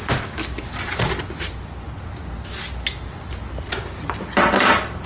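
Cardboard box being opened: light scraping and clicking as the packing tape along the seam is slit, then a loud short tearing rush near the end as the tape gives and the flaps are pulled apart.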